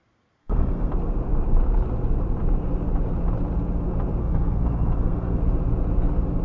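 Dashcam recording from inside a moving car: steady engine and road rumble, starting suddenly about half a second in after silence. Near the end a car horn sounds with a steady tone.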